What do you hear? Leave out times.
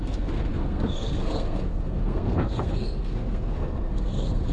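Vehicle cabin noise on a rough dirt road: a steady rumble of tyres and engine.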